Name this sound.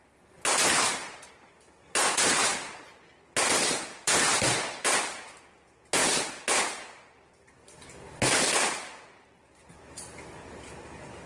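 shotgun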